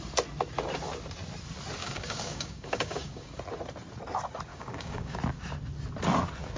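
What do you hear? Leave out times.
Rustling and scattered clicks of a phone being handled and a jacket moving, over a steady low hum.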